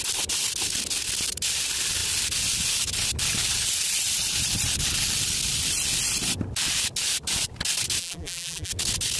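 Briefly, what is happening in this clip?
Compressed-air paint spray gun hissing steadily as it sprays paint, broken by many brief gaps.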